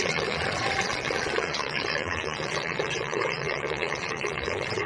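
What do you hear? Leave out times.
A thin stream of water running steadily from the tap of a plastic water container into an aluminium cooking pot, as the pot is filled to rinse rice.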